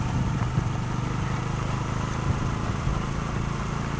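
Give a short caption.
Motor vehicle engine running steadily.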